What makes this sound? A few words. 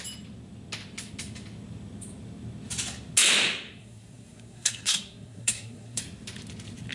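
rifle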